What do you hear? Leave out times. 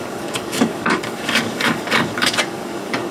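Hand screwdriver turning small screws out of the plastic end cap of a T5 fluorescent fixture: scattered light clicks and ticks.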